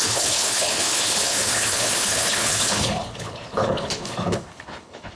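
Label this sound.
faucet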